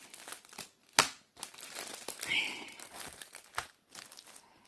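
Clear plastic packaging crinkling and crackling as bagged craft items are handled and moved, with irregular clicks and one sharp click about a second in.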